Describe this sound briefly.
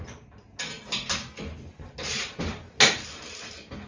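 Manual three-roll slip roller being worked with a 16-gauge stainless steel sheet in it: a few metal clicks.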